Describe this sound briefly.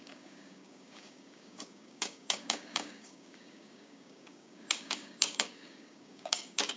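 Plastic clicks from the loupe arms and lenses of a watch-repair magnifier headset being flipped and turned in the hands. The clicks come in three quick clusters of about four each.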